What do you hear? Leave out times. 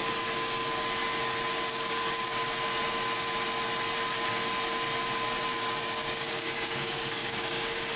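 Lego model steam engine with Brown valve gear running: a steady mechanical whir with a constant humming tone and no separate knocks.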